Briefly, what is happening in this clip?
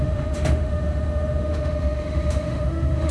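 Locomotive moving slowly, heard inside its cab: a steady low rumble with a constant whine. Several sharp clicks and knocks come at irregular moments.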